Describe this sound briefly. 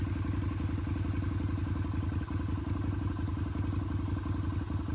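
Water pouring over a small concrete check dam into the stream below, a loud, steady low rumble.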